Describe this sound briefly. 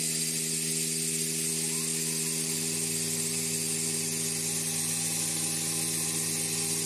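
CNC nesting router running, its spindle giving a steady high whine over a constant low machine hum.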